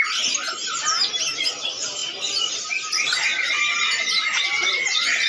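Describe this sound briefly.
Dense chorus of many caged birds chirping and twittering over one another.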